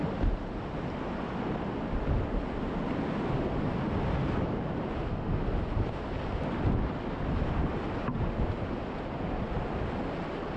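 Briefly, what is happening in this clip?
Continuous rushing of river whitewater rapids heard from a kayak, with paddle splashes and low buffeting on the microphone.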